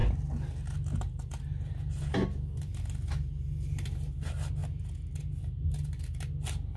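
Scissors cutting through an adhesive tape sheet in a series of short, irregular snips, over a steady low hum.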